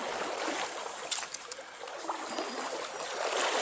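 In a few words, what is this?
stream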